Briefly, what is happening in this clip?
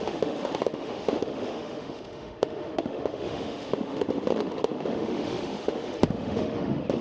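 Aerial fireworks going off.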